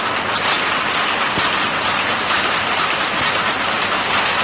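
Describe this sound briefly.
Power looms running in a weaving shed: a loud, dense, rapid clatter.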